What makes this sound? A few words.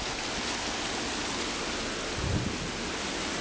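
rushing water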